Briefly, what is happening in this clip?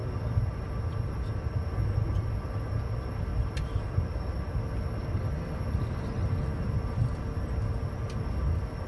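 Cockpit sound of a Bombardier Challenger 350 taxiing at low speed: a steady low rumble with a thin, steady whine above it from the idling Honeywell HTF7350 turbofans.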